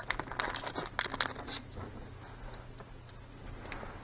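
Hands handling small plastic model parts and tools: a quick run of light clicks and rustles in the first two seconds, then only a few faint ticks.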